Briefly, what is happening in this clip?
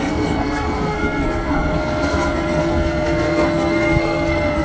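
Open-air shuttle tram in motion: a steady mechanical whine from its drive over a low rumble.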